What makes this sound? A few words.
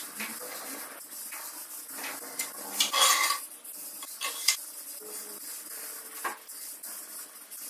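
steel plate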